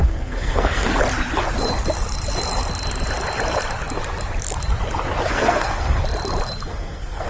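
Small waves lapping and washing at the water's edge close to the microphone, with a low wind rumble.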